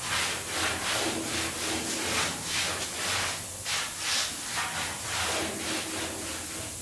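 A thinner-soaked rag scrubbed back and forth over the painted steel roof of a truck cab, a steady rubbing of about two or three strokes a second. The thinner is wiping back the fresh paint to give the cab a distressed, worn finish.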